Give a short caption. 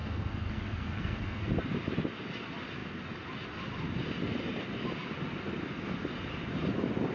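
SM42 diesel-electric shunting locomotive running with a steady low drone as it slowly hauls a string of open coal wagons, with several short low rumbles over it.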